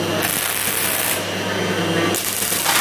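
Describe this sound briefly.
Robot MIG welding torch arc crackling and hissing along a sheet-metal seam.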